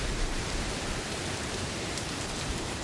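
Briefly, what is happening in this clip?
Steady rain falling during a thunderstorm: a dense hiss with scattered drop ticks and an uneven low rumble of gusts underneath.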